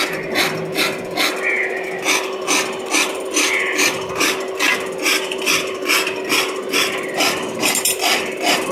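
Hand-cranked forge blower, driven by a bicycle wheel and string belt, spinning with a steady whine under a rhythmic rasping rub about three times a second, feeding air to a charcoal forge fire.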